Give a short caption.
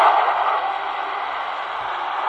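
Pocket shortwave radio's speaker, an XHDATA D-219, receiving a weak, distant shortwave broadcast: mostly steady static hiss.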